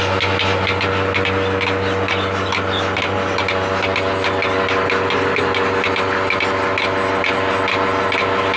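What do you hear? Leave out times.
Electric bucket milking machine running: a steady hum from the vacuum pump with the rapid, regular clicking of its pulsators as it milks a cow.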